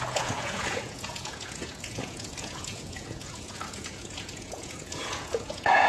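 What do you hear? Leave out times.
River water flowing and trickling steadily around the rocks.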